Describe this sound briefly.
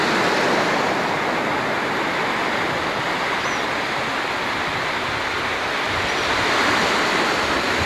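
Surf breaking in shallow water along a sandy beach: a steady wash of wave noise that swells and eases slightly.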